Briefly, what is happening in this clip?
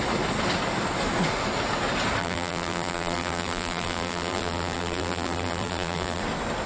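Hornby OO gauge model steam locomotive and its coaches running along the layout's track, the wheels clicking over the rails.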